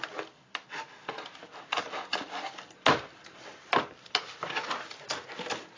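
Folding knife cutting through packing tape and corrugated cardboard, with the cardboard flaps being handled: a run of irregular scraping strokes, the loudest about two and a half seconds in.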